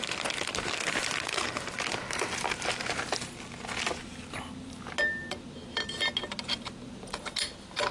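Metal propeller parts being handled and fitted: a folding-propeller blade going into its hub on a saildrive leg, with a stretch of rustling and small clicks, then a few sharp metallic clinks, one of which rings briefly.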